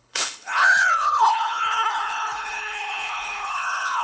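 A woman's long, high, held scream as she takes a Taser shock in police training, starting just under half a second in with a short sharp crack and then held at a steady pitch after a brief downward glide.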